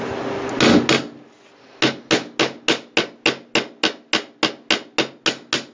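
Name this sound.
fret hammer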